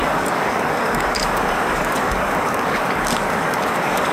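A person quietly chewing food, with a few soft, faint clicks about a second apart over a steady low background hiss.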